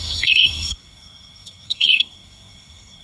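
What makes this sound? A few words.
leafbird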